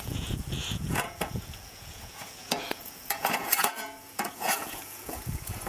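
Metal ladle clanking and scraping against an aluminium cooking pot as the chicken is stirred, with the pot's metal lid clattering and ringing, in a string of sharp clanks. Wind rumbles on the microphone in the first second or so.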